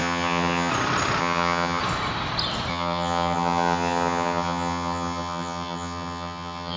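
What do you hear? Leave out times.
Town street ambience: a steady low hum of traffic.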